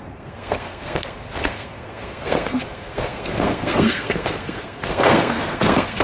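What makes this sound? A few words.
movement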